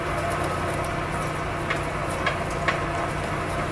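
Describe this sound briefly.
1942 South Bend lathe running at about 400 RPM with a steady hum.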